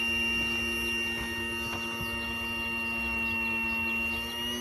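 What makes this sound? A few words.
RC helicopter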